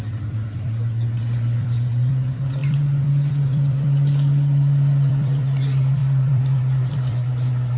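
A low, steady engine or motor hum that rises a little in pitch and grows louder about two and a half seconds in.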